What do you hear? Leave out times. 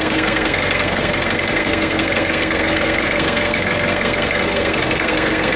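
Forklift engine running while lifting and moving the planer's infeed table on chains.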